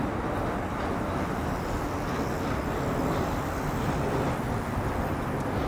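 Steady rumble of a tram running away along its rails, mixed with road traffic.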